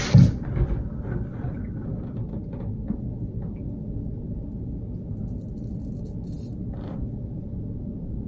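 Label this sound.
tap and razor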